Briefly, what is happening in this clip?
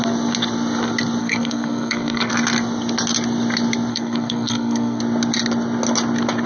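Chrome lug nuts clinking against each other and the concrete as they are picked up by hand: many small, scattered metallic clicks over a steady low hum.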